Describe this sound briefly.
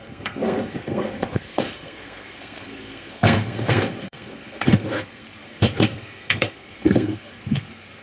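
Clear plastic airtight food-storage canisters being handled and set down on a kitchen worktop.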